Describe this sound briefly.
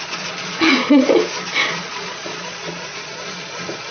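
Wind-up and battery swimming bath toys whirring in the tub water.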